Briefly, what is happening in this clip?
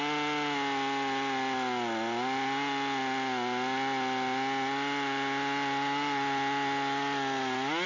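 Husqvarna two-stroke gas chainsaw running at full throttle while cutting through a dense lodgepole pine log.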